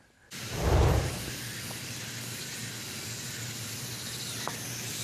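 Steady outdoor hiss with a brief low rumble about a second in, then a single sharp click near the end as a golf club strikes the ball, which comes up a little short.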